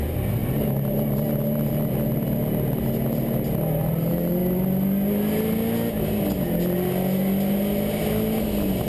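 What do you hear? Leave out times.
Subaru Forester's flat-four engine driven hard, heard from inside the car's stripped cabin: its pitch climbs through each gear and drops at the upshifts, with quick lifts and re-accelerations for corners.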